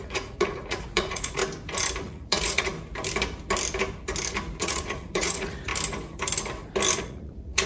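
Hand screwdriver turning a screw into a plastic number-plate holder on a steel bumper: a steady run of short clicks, about three a second, stopping shortly before the end.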